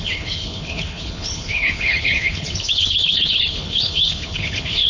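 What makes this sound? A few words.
bird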